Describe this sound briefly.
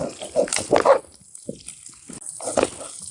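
Serrated knife slicing crisp amla (Indian gooseberries) on a cutting board, cutting the flesh away from the seed: irregular crunchy cuts and taps.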